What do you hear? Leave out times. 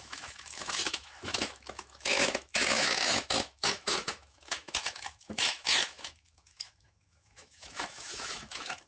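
Brown wrapping paper crinkling and rustling in irregular bursts as it is folded around a transmission pump, with some tearing.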